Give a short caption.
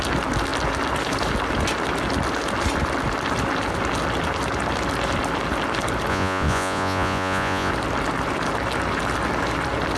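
Chicken adobo boiling in a stainless steel pot: a steady bubbling hiss of the simmering sauce, with small scattered pops. A faint steady hum runs underneath.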